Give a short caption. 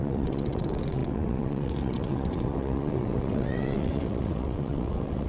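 Heavy ocean surf rushing loudly and steadily with a deep rumble.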